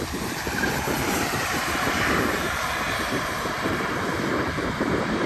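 A group of compact turbocharged cars, VW Jetta 250 TSI and VW Nivus 1.0 among them, launching together from a standing start and accelerating hard at full throttle.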